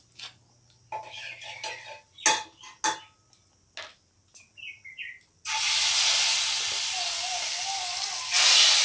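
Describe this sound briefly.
Boal fish steaks frying in hot oil in a kadai.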